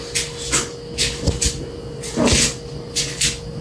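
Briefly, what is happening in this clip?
Kittens wrestling on a quilted blanket: faint, scattered scratches and rustles of paws and bodies on the fabric.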